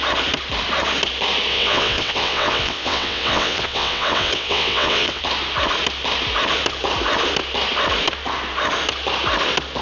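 SOUL SVU-AS airsoft electric gun (AEG) firing a steady string of single semi-auto shots, each a sharp crack, a little more than one a second.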